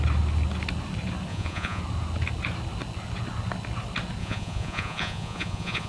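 A schnauzer gnawing an elk antler: scattered clicks and knocks of teeth on antler, with a few sharper ones in the middle of the stretch.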